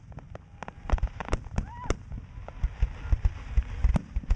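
Aerial firework shells bursting in rapid succession, a dozen or more sharp bangs at several per second, over a continuous low rumble.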